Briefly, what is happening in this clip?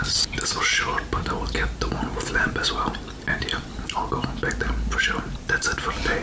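Close-miked chewing and biting of grilled pork shashlik wrapped in soft flatbread, with many quick wet mouth clicks and smacks throughout.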